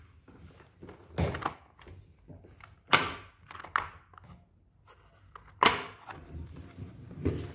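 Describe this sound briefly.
Plastic knocks, clicks and rustling as the parts of a Kiwi 4105 canister vacuum cleaner are handled and fitted together: floor brush, extension tube and hose.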